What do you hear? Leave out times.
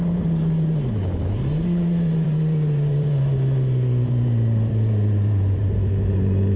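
Car engine lapping a race track at speed.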